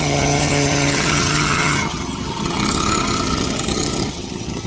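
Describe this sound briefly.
Small two-stroke engine of a 49cc pocket dirt bike running and revving as it is ridden, its pitch rising and falling with the throttle.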